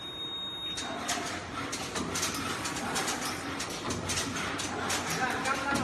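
CNC servo multi-colour screen printer running, a quick, irregular clatter of clicks and knocks from its mechanism and the glass bottles it handles.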